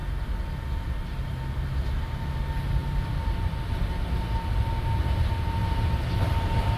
Keelung, Taiwan - Train traveling through
Train traveling through, Sony PCM D50 + Soundman OKM II
台北市 (Taipei City), 中華民國